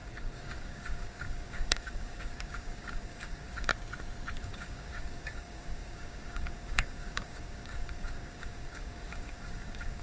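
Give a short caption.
Muffled handling noise from a small camera carried on a run down a wet trail: a low rumble and a faint steady hum, with irregular clicks and taps on the camera body.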